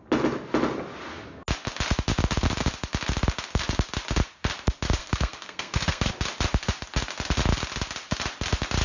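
A long string of firecrackers going off: a fast, dense crackle of sharp bangs that starts about one and a half seconds in and runs for about eight seconds.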